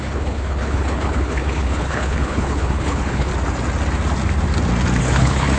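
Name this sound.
car engine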